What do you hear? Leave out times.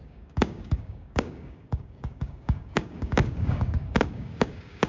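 Aerial firework shells bursting.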